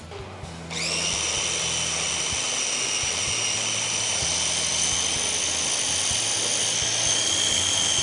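Small electric food processor switched on about half a second in, its motor spinning up and then running at a steady high whine while it grinds eggplant flesh for baba ghanoush.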